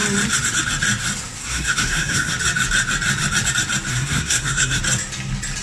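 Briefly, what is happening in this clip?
Saladmaster hand-cranked food processor shredding carrot through its turning cone into a stainless steel bowl: a steady rasping scrape with fast, even clicks from the cone.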